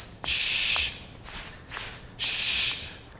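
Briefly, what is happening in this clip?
Voices hissing in rhythm.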